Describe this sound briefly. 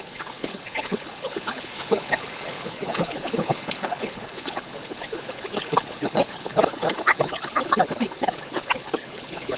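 Hand screwdriver turning screws into a particleboard computer desk, giving short irregular squeaks and clicks.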